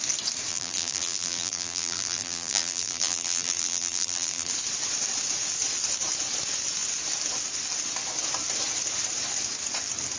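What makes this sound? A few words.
frying onions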